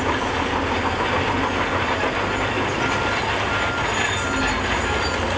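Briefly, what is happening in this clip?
Heavy diesel engine of an SDLG wheel loader running steadily with a deep rumble.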